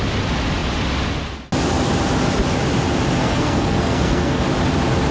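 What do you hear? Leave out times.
A combine harvester and a grain-cart tractor running steadily in a corn field while the combine's unloading auger fills the cart, heard as a constant loud machinery noise.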